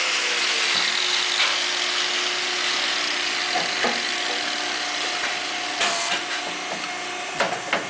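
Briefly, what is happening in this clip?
Angle grinder fitted with a hoof-trimming disc running steadily and grinding down a cow's hoof horn: a continuous motor whine with rasping as the disc cuts.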